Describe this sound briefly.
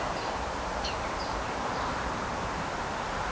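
Outdoor garden ambience: a steady rushing noise, with small birds chirping briefly now and then.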